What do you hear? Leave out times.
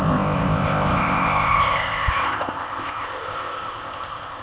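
Off-road 4x4's engine revved hard under throttle.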